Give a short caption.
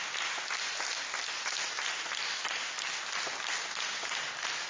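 Audience applauding.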